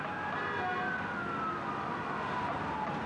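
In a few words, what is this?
fire engine siren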